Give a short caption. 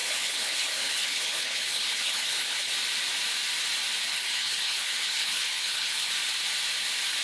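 Raimann KR 230D crawler-feed multi-rip saw running with no wood in it, its saw blade spinning free and the crawler feed track moving. The sound is a loud, steady noise that does not change.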